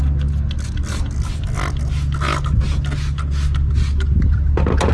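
Hand-held trigger spray bottle spritzing cleaner onto a plastic engine cover in many quick squirts, over a steady low hum.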